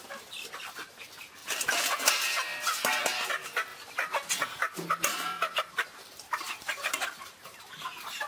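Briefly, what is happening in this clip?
A flock of six-week-old Ross 308 broiler chickens clucking and calling.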